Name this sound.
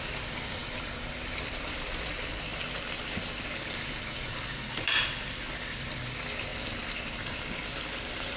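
cooking pot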